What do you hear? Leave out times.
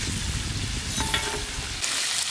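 Spice-marinated fish pieces sizzling as they deep-fry in oil in a large karahi, with a metal skimmer knocking and scraping in the pan as fried pieces are lifted out.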